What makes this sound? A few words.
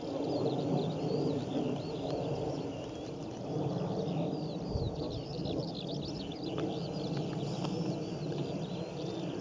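bird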